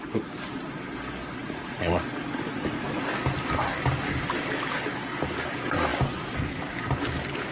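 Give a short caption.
Liquid gravy simmering and bubbling in a wok while it is stirred with a wooden spatula, with scattered light knocks of the spatula against the pan.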